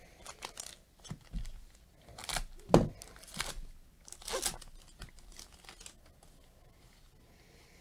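Foil wrapper of a 2020 Bowman Chrome trading-card pack being torn open and crinkled by gloved hands. It comes as a run of short rips and crinkles over about five seconds, loudest about two and a half seconds in.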